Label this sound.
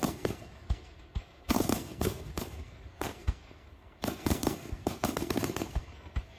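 fireworks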